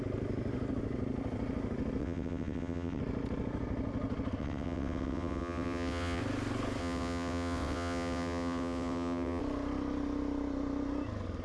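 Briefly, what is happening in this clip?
Suzuki DR-Z400E single-cylinder four-stroke engine running steadily under way.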